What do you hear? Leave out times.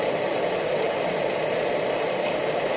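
Steady whirring drone with faint clicks and sizzles from a wok of tomato sauce and egg cooking over a gas burner.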